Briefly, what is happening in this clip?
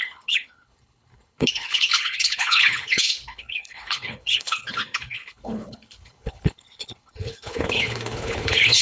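A flock of budgerigars chattering and chirping in stretches broken by a few brief silences.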